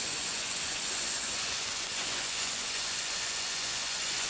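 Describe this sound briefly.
Shop vacuum running steadily, its hose sucking up metal filings from carpet.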